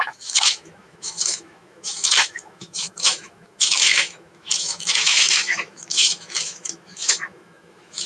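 Thin Bible pages being leafed through: a string of short, irregular paper rustles while looking up a verse.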